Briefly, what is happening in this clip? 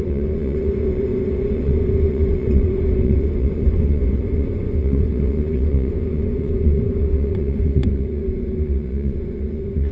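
Four-wheel-drive vehicle driving on a soft sand track.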